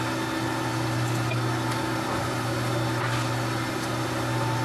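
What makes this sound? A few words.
room tone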